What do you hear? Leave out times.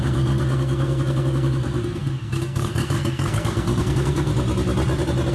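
Ford Focus RS Mk1's newly fitted engine running on its first start after the swap.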